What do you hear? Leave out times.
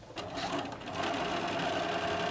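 Bernina sewing machine stitching a seam through small fabric pieces.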